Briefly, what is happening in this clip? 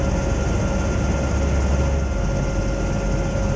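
Steady drone of a Zeppelin NT airship's propeller engines heard inside the passenger gondola: a constant low hum with two steady whining tones above it.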